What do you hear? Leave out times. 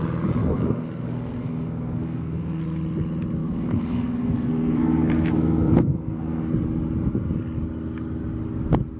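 A single-engine propeller plane climbing out after takeoff and passing overhead.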